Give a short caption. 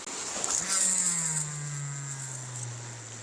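A motorboat's engine passing offshore.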